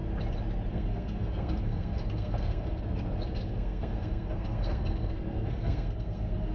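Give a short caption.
Caterpillar motor grader's diesel engine running steadily under load, heard from inside the cab, with scattered faint clicks and rattles.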